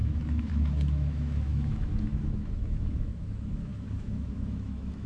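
2022 Audi e-tron GT electric car rolling slowly past at low speed: a deep hum with several steady low tones and tyre rumble, easing off after about two seconds as the car pulls up just ahead.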